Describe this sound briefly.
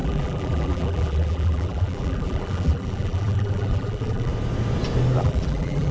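Airbus A320 jet engines running up to takeoff thrust on the takeoff roll, heard from inside the cockpit: a loud, steady rumble.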